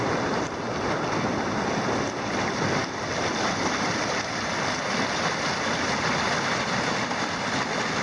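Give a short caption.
River water pouring over a block stone weir, a steady rush of white water.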